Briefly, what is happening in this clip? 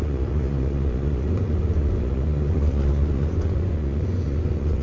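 Steady low rumble of a car driving on a paved road, heard from inside the cabin: engine and tyre noise with a constant low drone.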